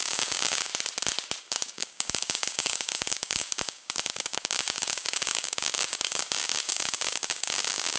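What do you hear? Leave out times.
'Party Hardy' fountain compound (a volcano compound of ground fountains) burning. A few sharp cracks and a short rising whistle come first.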